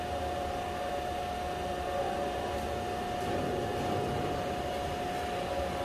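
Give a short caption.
Heavy sheet-metal shop machinery running with a steady hum and a constant high-pitched whine.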